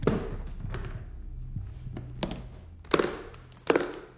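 Briefcase combination-lock latches snapping open: two loud, sharp metallic clicks less than a second apart, about three and four seconds in. Before them comes a thud about a quarter second in, under a low steady hum that fades out shortly before the latches open.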